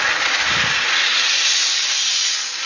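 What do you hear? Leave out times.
Pressure-pot sandblaster blasting abrasive grit onto a steel moped frame.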